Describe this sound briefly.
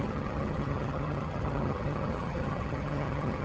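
Steady wind rush and low rumble buffeting the microphone, with a faint steady hum underneath.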